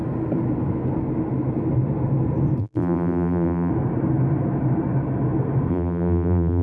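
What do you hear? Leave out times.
A car driving on a winding road, heard from inside: steady engine hum and tyre noise.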